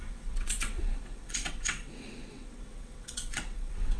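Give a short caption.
Computer keyboard keys and a mouse button clicking irregularly, single clicks and quick pairs scattered with short pauses between them.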